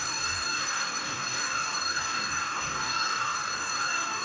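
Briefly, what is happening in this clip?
Brake lathe resurfacing a spinning brake rotor: the tool bit cutting the disc surface gives a steady, high-pitched metallic squeal.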